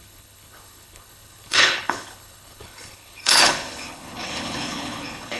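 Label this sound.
impact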